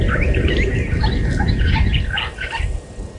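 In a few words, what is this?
chirping calls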